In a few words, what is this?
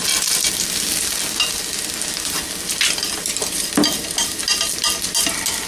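frying pan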